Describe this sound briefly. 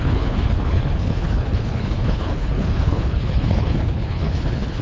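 Wind buffeting the microphone of a paraglider's onboard camera in flight: a steady, low rush of wind noise.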